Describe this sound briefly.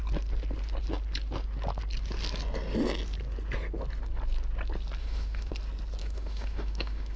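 Close-up biting and chewing of soft braised pork belly: irregular mouth clicks and smacks.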